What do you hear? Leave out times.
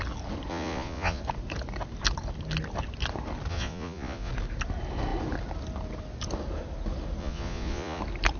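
A man eating spicy marinated pork: chewing and mouth sounds, with many sharp clicks from chopsticks picking food off the griddle and dish. A steady low rumble runs underneath.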